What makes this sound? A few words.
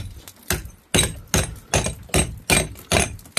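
knocking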